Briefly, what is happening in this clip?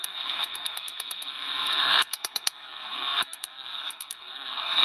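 Steady hiss of a forge burning.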